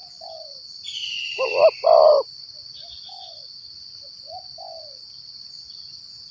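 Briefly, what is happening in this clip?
Spotted doves cooing.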